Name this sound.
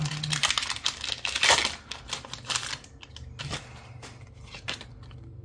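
booster pack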